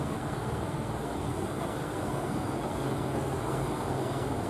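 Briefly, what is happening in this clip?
Fishing boat's engine running steadily with a low hum as the boat motors through the water, over a constant wash of water noise.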